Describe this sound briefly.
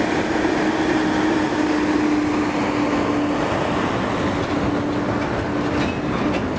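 CSX double-stack intermodal train rolling past: a steady rumble and rattle of freight-car wheels on the rails.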